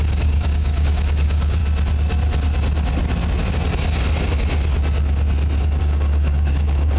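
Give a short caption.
Lead units of a freight train, EMD SD40-2 diesel locomotives, passing close by at low speed under power: a loud, steady low engine drone with rapid clicking and clatter from the wheels on the rails.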